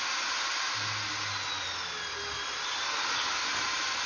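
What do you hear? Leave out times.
A Vonder electric drill mounted in a drill stand runs without stopping as it bores holes into wooden blocks one after another.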